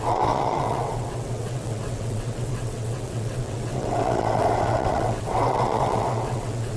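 A sleeping man breathing heavily with an anti-snoring mouthpiece in. There are three loud, airy breaths: one just after the start, and two back to back about three and a half to six and a half seconds in.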